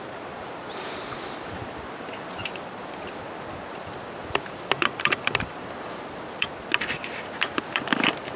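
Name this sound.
clicks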